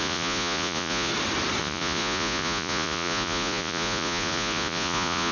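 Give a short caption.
Floodwater rushing down a street in a fast torrent around parked cars, a steady even rushing noise.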